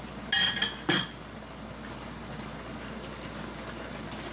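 A metal cooking utensil strikes the steel wok twice, two ringing metallic clanks about half a second apart, then only a low steady background.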